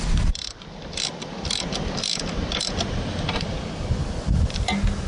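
Socket ratchet clicking in quick, uneven runs as the bolts of an ATV recoil starter housing are run in and snugged down, after a low thump at the start.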